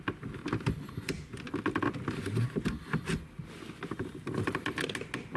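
Plastic dashboard trim in a car's centre console being worked loose by hand: a run of irregular clicks, knocks and rattles, busiest at the start and again from about four and a half seconds in.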